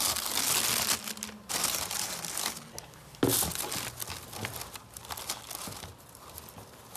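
Packaging crinkling and rustling in irregular bursts as it is handled, with one sharp knock about three seconds in.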